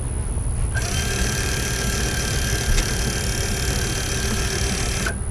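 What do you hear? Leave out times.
Honeybees buzzing around a beehive.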